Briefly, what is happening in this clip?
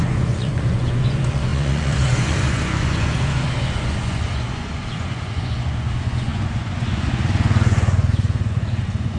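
Motorbikes and scooters passing one after another on a street, each one a brief swell of engine and tyre noise, over a steady low engine hum.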